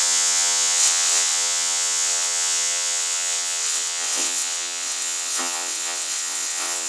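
Water sizzling as it hits a hot non-stick pan of frying oats and vegetables: a loud hiss that slowly dies down as the liquid starts to bubble, with a few faint clicks in the second half.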